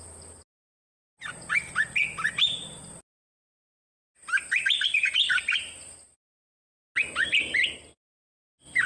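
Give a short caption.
Olive-winged bulbul singing.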